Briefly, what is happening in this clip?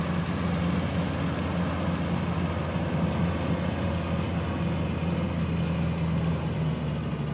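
Tracked mini rice combine harvester running steadily as it cuts and threshes paddy, a steady engine hum with machine clatter.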